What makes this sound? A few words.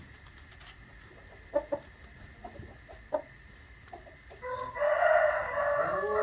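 rooster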